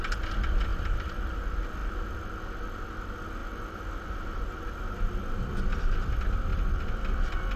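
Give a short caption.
Forestry machine with a disc saw head running, heard from inside the cab.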